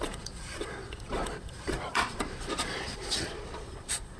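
Locking pliers working a 10d nail back and forth in a wooden block, metal scraping and creaking, with a sharp snap about two seconds in as the nail breaks off. Near the end, a marker scratching on the wood.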